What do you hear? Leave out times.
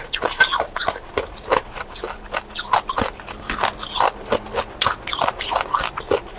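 Close-miked chewing of crushed ice: a rapid, irregular stream of sharp, crisp crunches and crackles as the ice pieces break between the teeth.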